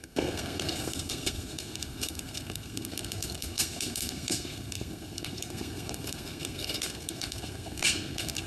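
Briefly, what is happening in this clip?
Split-wood kindling fire crackling in a small folding metal stove, with many sharp, irregular pops and snaps over a low hiss.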